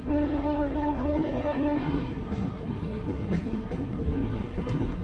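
A locomotive horn gives one steady blast of about two seconds as the train nears a level crossing, then the express runs on with a loud rumble and the clack of wheels over rail joints, heard from an open coach door.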